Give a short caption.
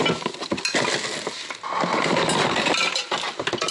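Hands rummaging through a bin of stored belongings and plastic bags: rustling, with many small clinks and knocks as objects are moved about.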